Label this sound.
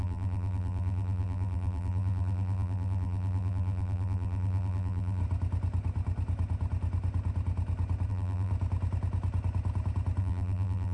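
motorcycle engine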